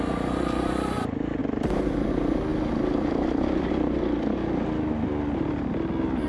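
KTM 690 Enduro R's single-cylinder engine running under way on a dirt trail, its pitch rising and falling a little with the throttle. The tone changes briefly about one and a half seconds in.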